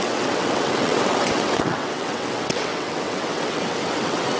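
Shallow forest stream running over rocks: a steady rushing of water, with a couple of faint clicks about two to three seconds in.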